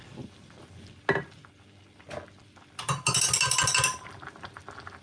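A wooden spoon knocks against an aluminium cooking pot four times, most loudly about a second in. Past the middle comes about a second of metal cutlery clinking and rattling with a ringing edge.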